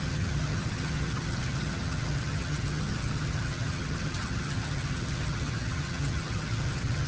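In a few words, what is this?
thunderstorm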